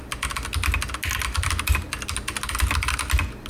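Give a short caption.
Akko 3108 V2 full-size mechanical keyboard being typed on quickly: a dense, continuous clatter of keystrokes.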